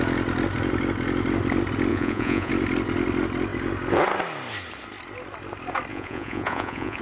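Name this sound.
motorcycle engine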